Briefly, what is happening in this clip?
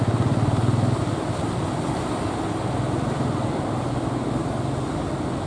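A fishing boat's engine running steadily as the boat pushes through breaking surf, over a wash of surf and wind noise.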